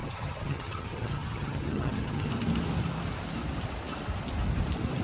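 Rain falling in a summer storm, hitting the ground and roof. A low rumble lies underneath and swells near the end.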